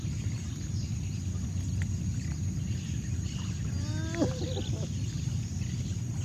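Outdoor rural ambience: a steady low rumble, faint bird chirps and a thin, steady high-pitched insect whine. About four seconds in comes one short rising call.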